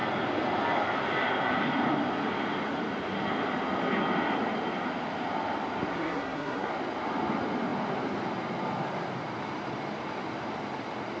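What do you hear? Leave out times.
Dassault Falcon 2000 business jet's twin CFE738 turbofans at takeoff power: a steady jet roar with whining tones that slowly fall in pitch as it rolls down the runway and climbs away.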